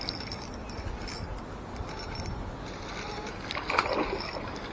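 A hooked largemouth bass splashing at the water's surface about four seconds in as it is reeled toward the bank, with faint clicks from the spinning reel being cranked.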